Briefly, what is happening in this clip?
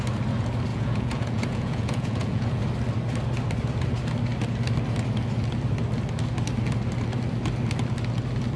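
O gauge model train cars rolling past close by on three-rail track: a steady rumbling hum with rapid fine clicking from the wheels on the rails.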